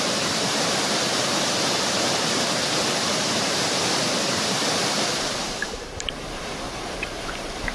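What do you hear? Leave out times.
Mountain brook cascade rushing over ice-encrusted rocks: a steady rush of water.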